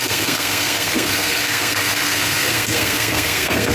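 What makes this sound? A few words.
frying food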